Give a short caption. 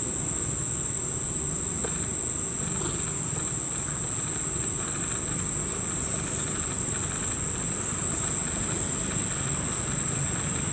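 Steady, high-pitched insect drone that holds one unbroken tone throughout.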